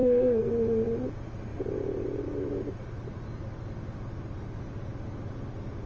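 A woman humming with her mouth closed: a drawn-out "mmm" that slides a little lower in pitch and stops about a second in, then a second, shorter hum about two seconds in. A steady low background hum runs underneath.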